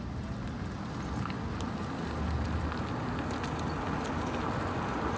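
Steady outdoor rushing noise, such as wind and road noise, growing slowly louder, with a few faint clicks.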